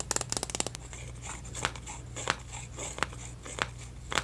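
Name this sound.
nail tapping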